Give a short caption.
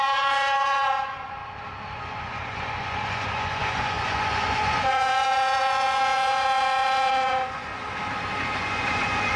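ČD class 751 diesel locomotive hauling a passenger train: the engine running and the train rumbling over the rails as it passes.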